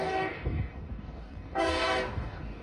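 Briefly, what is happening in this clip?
Norfolk Southern freight locomotive's air horn sounding for a grade crossing.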